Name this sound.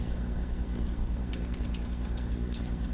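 computer keyboard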